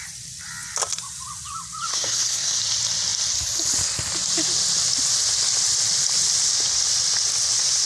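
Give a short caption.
Slices of aathandangai (wild caper fruit) frying in hot oil in an aluminium kadai: a steady sizzle, with the slotted ladle clinking against the metal as the fried slices are lifted out.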